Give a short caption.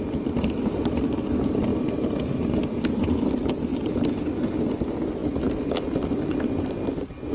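Model railway diesel multiple unit running along the layout track, heard from on board.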